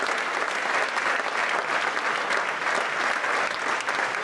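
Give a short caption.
Audience applauding, breaking out suddenly and keeping up at a steady, dense level.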